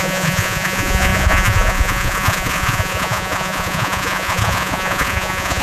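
Fountain jets splashing into the basin, a steady rain-like hiss. About a second in there is a louder, low whoosh as the show's flame jets fire.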